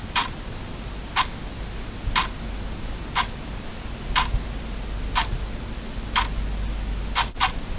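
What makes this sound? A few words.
clock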